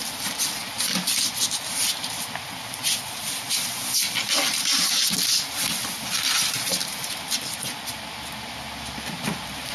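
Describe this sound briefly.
Ferrets scrabbling and tumbling in a cardboard box: bursts of claws scratching and scraping on the cardboard, with a few sharp knocks, coming in fits and starts with short lulls between.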